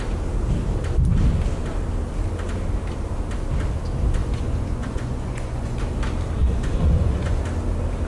Ziherlova ulica, Ljubljana - gymnasium, night ambience
in front of the sports hall / gymnasium at Ziherlova ulica, late evening.
(Sony PCM D50, DPA4060)
Ljubljana, Slovenia, 5 November 2012